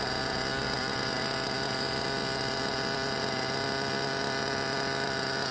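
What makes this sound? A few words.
nitro RC engine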